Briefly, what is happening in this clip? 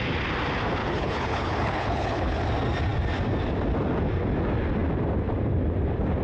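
Boeing 747-400's four turbofan engines at takeoff power as the jumbo lifts off and climbs away, a loud steady roar.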